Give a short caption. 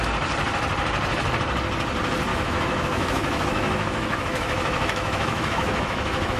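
Motor-driven sugarcane juice press running with a steady hum, its steel rollers crushing stalks of cane as they are fed through by hand.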